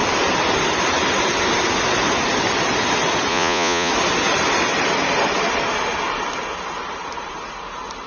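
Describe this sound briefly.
Freight train wagons rolling past at speed: a loud, steady rumble of wheels on rail.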